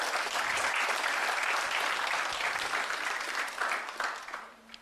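Audience applauding, a dense patter of many people clapping that dies away near the end.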